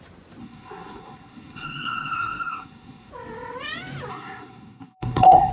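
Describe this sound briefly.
Kittens mewing.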